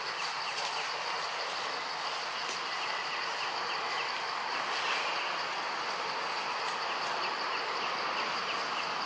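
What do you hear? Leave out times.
Forest insects buzzing steadily, with a continuous high-pitched drone and a faint fast pulsing chirp beneath it, over a soft rushing background. A few faint sharp clicks stand out.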